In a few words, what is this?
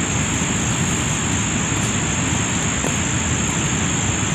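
insects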